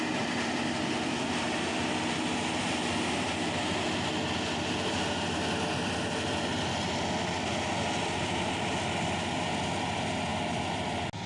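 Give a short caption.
Six-cylinder Fiat diesel engine of a combine harvester converted to a wheat straw chopper, running steadily under working load.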